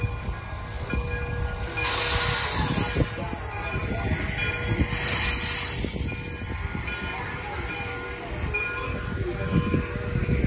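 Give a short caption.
Frisco 1630, a 2-8-0 steam locomotive, working at low speed.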